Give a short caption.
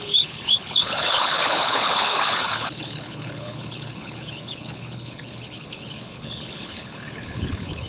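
A large flock of ducklings paddling and splashing in pond water: a steady trickling wash dotted with small splashes.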